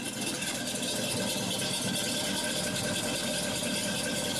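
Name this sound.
engine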